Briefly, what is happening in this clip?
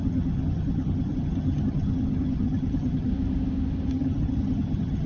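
Steady low rumble of a car driving along a highway, the road and engine noise heard from inside the car, with a few faint clicks.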